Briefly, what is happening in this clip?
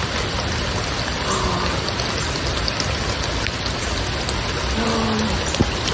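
Steady rain falling, with a few sharp ticks of single drops landing close by.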